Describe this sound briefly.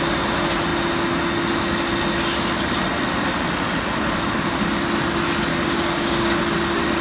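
EPDM rubber insulation-pipe extrusion and vulcanization line running: a steady machine drone with a held mid-pitched hum over it.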